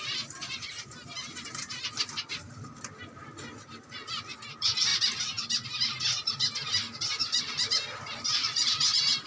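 A large flock of zebra finches in an aviary calling: many short, overlapping chirps that grow louder from about four and a half seconds in.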